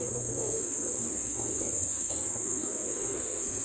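A steady, high-pitched insect drone, unbroken and unchanging, with a faint low murmur beneath it.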